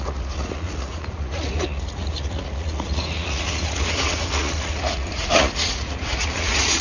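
Black fabric bag rustling and scraping as a tabby cat rubs against it, with a few sharper brushes, over a steady low rumble.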